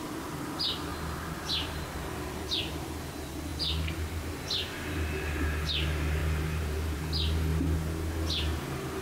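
A bird calling faintly with short chirps that fall in pitch, about one a second, over a low steady hum.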